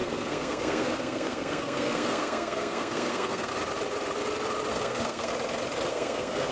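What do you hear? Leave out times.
Rental go-kart engine running under load, heard from the driver's seat. Its pitch rises and falls as the throttle opens and closes through the corners.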